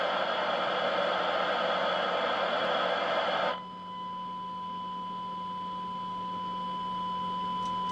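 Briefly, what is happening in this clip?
Icom IC-201 transceiver's FM receiver hissing loudly with no signal.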